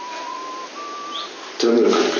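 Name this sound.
tones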